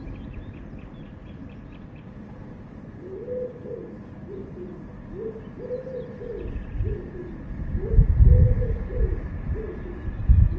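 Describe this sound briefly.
Nature-sounds tape playing back on a Unitra Uwertura M1417S reel-to-reel tape recorder: small birds chirping.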